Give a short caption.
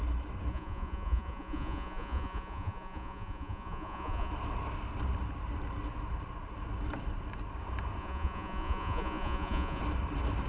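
Motorcycle under way at a steady speed: the engine runs evenly over a strong, steady low rumble of wind and road noise.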